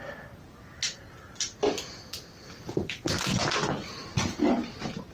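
Footsteps crunching on loose stones and rubble: a scatter of irregular crunches and clicks, the loudest cluster about three and a half seconds in.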